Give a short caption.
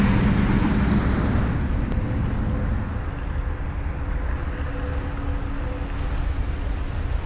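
A steady rushing noise with a deep rumble and a faint held low tone underneath, starting suddenly.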